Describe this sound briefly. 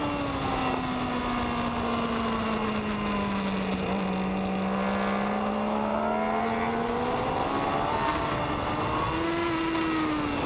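A 2014 Honda CBR1000RR SP's inline-four engine at racing speed, with wind rushing over the microphone.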